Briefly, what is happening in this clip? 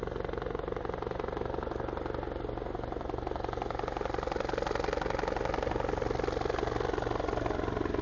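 Air ambulance helicopter flying overhead, a rapid rotor beat with a thin high whine, growing steadily louder as it approaches.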